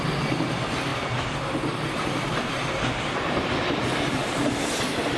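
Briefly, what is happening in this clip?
Electric-hauled freight train running past, a steady rolling rumble with the wheels clacking over rail joints.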